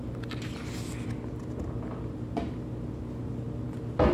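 Pages of a paperback book being leafed through by hand: faint paper rustling, then a louder, sudden page turn about four seconds in.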